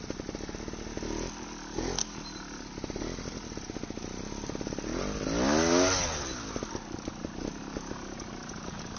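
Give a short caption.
Trials motorcycle engine running under a rider's throttle over rough ground, revving up and dropping back again and again.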